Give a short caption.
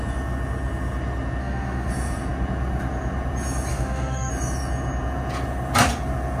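Eizan Electric Railway "Hiei" tourist railcar heard from inside the car as it rolls slowly into a station.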